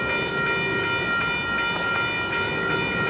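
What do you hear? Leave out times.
Freight train's covered hopper cars rolling slowly past at close range, slowly getting under way again after a long stop, their steel wheels running on the rails. A steady high-pitched ringing tone lasts throughout.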